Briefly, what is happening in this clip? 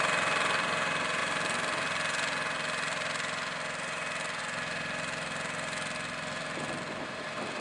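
Bitelli BB650 asphalt paver's diesel engine running steadily as it paves, with steady high whines over the engine noise.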